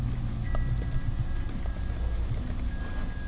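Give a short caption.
Computer keyboard typing: irregular, separate keystroke clicks as a line of code is typed.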